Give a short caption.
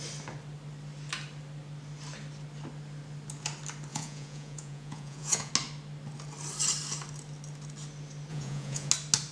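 Metal parts of a guided knife sharpener being handled: scattered clicks and taps with a brief scrape as the pocket knife is set into the sharpener's metal clamp.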